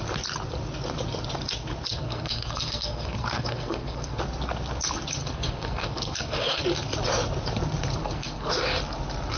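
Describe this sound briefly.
Close-up wet chewing and biting of sauce-coated braised pork, with many short sticky clicks and a few longer, louder smacking bursts.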